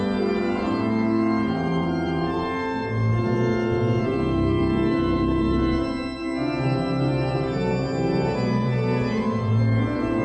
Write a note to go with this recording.
ein organist betritt die dorfkirche von st. peter ording und beginnt nach einer weile, ein orgelstueck, vermutlich von bach, zu spielen: an organ-player entering the church of st. peter and starting to play a piece presumably by js bach